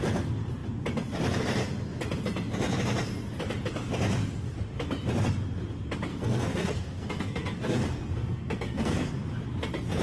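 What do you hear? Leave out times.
Double-stack intermodal freight train rolling past at trackside: a steady, loud rumble of steel wheels on rail, broken by repeated clacks as the well cars' wheelsets cross rail joints.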